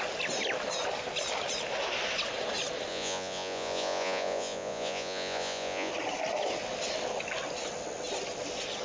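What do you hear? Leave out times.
Waterhole ambience: many short, high chirps and ticks coming quickly and irregularly over a steady outdoor background, with a faint steady hum.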